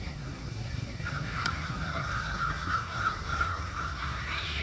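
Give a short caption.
Crows cawing in repeated runs of raspy calls, with a few short high calls falling in pitch in between and a steady low rumble underneath.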